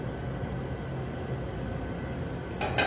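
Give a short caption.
Steady kitchen background hum.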